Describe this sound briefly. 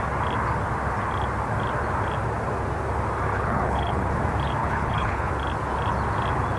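Birds calling: repeated harsh calls swelling now and then, with short high chirps throughout, over a low steady rumble.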